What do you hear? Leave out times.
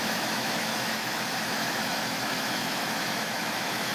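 Bandit brush chipper's engine running steadily under throttle while brush and branches are fed in and chipped.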